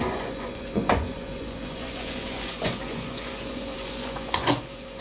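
Cookware being handled: a metal cooking pot and utensils knocking and scraping about five times, over a steady hum.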